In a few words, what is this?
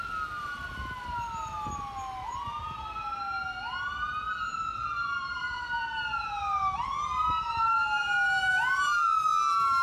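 fire engine siren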